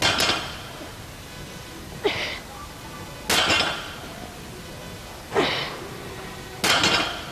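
Barbell deadlift reps: each rep has a short exhale that falls in pitch, then about a second later the loaded bar lands on the floor with a sharp clank. The pattern repeats about every three seconds, and the first landing comes as a quick double clank.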